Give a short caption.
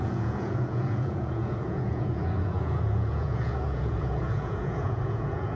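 Dirt-track race car engine running hard at high revs, a loud steady drone with no breaks.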